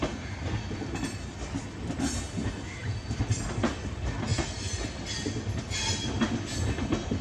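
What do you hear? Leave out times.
A rake of LHB passenger coaches rolling past, their wheels rumbling and clattering steadily over rail joints.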